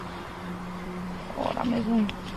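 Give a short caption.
A steady low hum runs throughout.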